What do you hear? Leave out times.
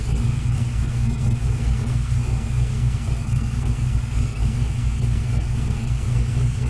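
1965 Ford Falcon engine running at a steady idle on its first start-up.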